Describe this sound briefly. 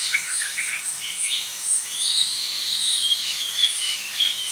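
Wild birds calling and chirping in repeated short phrases.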